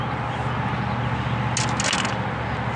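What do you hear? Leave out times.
Handling of a freshly landed channel catfish and its hook.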